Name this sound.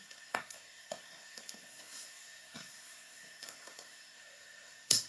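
plastic toy pieces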